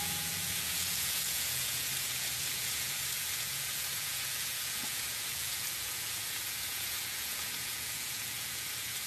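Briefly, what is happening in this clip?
Ground venison sizzling loudly in a hot cast iron dutch oven as it goes into the pot and is stirred with a wooden spatula, with a few faint scrapes.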